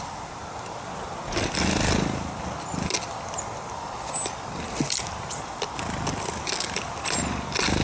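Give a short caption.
Eurasian blackbird pecking and flicking sunflower seeds on a wooden feeder tray: irregular sharp clicks and taps, with a few faint, very short high-pitched bird calls. A low background rumble runs underneath.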